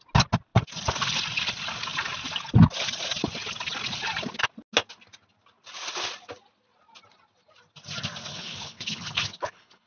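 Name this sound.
water tap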